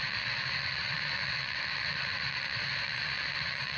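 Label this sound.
static noise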